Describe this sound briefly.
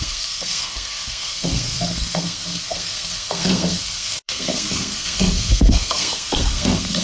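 Spaghetti and vegetables sizzling in a wok while a wooden spatula stirs and tosses them: irregular scrapes and soft knocks against the pan over a steady frying hiss.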